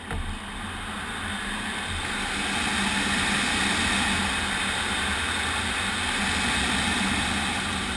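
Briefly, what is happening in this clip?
Airflow rushing over the canopy of an MDM-1 Fox aerobatic glider, heard from inside the cockpit.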